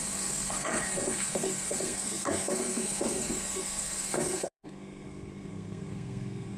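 Sliced onions deep-frying in hot oil in a kadai: a steady sizzle, with a wooden spatula clicking against the pan a few times as they are stirred. The sizzle cuts off suddenly about four and a half seconds in, leaving a quieter low hum.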